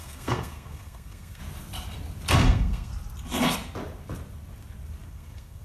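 A door opening and shutting: a light knock, then a loud knock about two and a half seconds in and another about a second later.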